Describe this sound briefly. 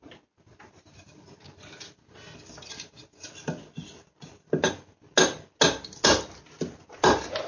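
Small hatchet chopping the sides of a silver birch ladle blank held on a wooden chopping block, knocking the sides down to shape.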